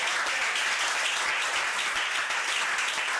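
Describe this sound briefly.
Audience applauding, a dense, steady patter of many hands clapping together.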